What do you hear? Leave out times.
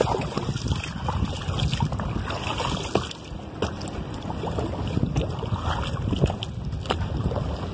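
Wind buffeting the microphone, an uneven rumble that rises and falls, with water moving and splashing beside a small wooden river boat.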